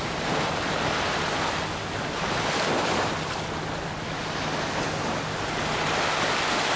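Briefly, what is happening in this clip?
Small waves washing onto a sandy shore.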